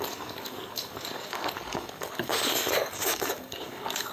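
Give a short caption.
People eating noodles with chopsticks.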